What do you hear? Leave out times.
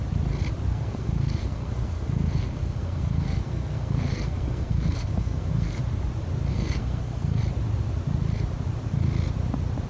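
Elderly ginger tabby cat purring close to the microphone: a low, quiet rumble that swells and eases with each breath.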